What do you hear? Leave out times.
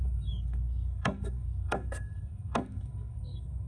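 Chopping with a blade: about a dozen sharp single chops at an uneven pace, some much louder than others.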